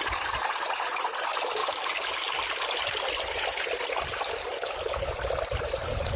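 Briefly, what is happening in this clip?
Shallow water trickling among the rocks of a river shrunk low by drought, a steady hiss.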